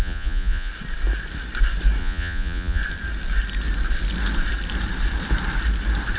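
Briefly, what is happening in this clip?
Wind buffeting the microphone of a helmet-mounted camera on a cantering horse, heard as a steady low rumble.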